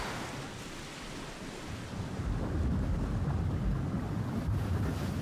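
Wind buffeting the microphone: a gusty low rumble that grows louder about two seconds in.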